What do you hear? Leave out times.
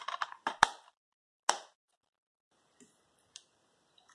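Hands handling a plastic DVD case.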